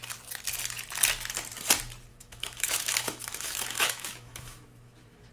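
Trading-card packaging crinkling and rustling as cards are handled: irregular crackling with a few sharper crunches, dying away about four and a half seconds in.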